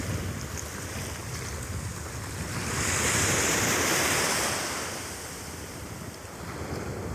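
Sea surf washing through the shallows, with wind buffeting the microphone as a low rumble. Near the middle the surf swells to a louder hiss for about three seconds, then falls back.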